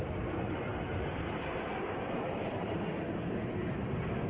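Boeing 767 twin jet engines at takeoff thrust as the airliner climbs away after liftoff: a loud, steady rush of engine noise.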